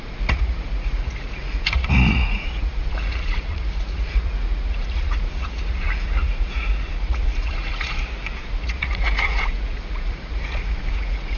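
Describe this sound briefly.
Kayak paddle strokes splashing irregularly and choppy water slapping against the hull, over a steady low rumble of wind on the microphone.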